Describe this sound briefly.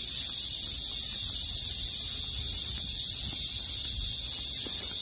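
Dense, steady chorus of insects shrilling in high pitch without a break, the loudest sound throughout.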